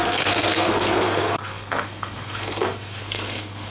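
Pizza dough sizzling as it browns in a frying pan, a steady hiss that cuts off abruptly about one and a half seconds in, followed by a few faint light knocks of utensils or cookware.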